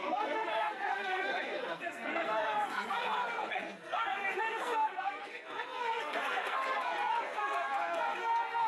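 Spectators' voices talking and shouting over one another, a dense crowd chatter with no single voice standing out.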